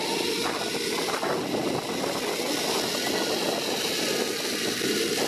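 Zip line trolley rolling fast along the steel cable during a ride: a loud, steady whirring rumble, mixed with wind rushing over the camera microphone.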